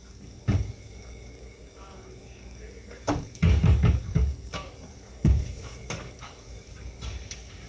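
Plastic clunks and knocks of a Braun stick blender against a plastic pitcher of soap batter. There is one knock about half a second in and a quick run of knocks near the middle, the loudest part. A couple of single thumps follow as the blender is lifted out and set down on the counter.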